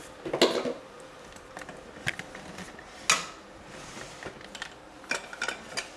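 Scattered light clicks and knocks, the sharpest about half a second in and halfway through. They come from a dog shuffling about on a tile floor, with the metal clip of her leash and her collar rattling as she is handled.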